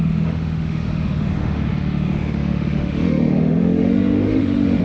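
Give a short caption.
Suzuki RM-Z250 dirt bike's four-stroke single-cylinder engine running hard under riding load, its pitch climbing and dropping again and again as the throttle is opened and closed through the gears.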